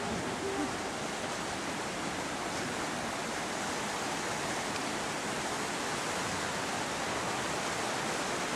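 Steady rush of a fast-flowing rocky river, water running over rocks and rapids below a footbridge.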